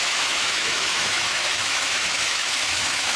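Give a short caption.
Lionel toy trains running on metal track.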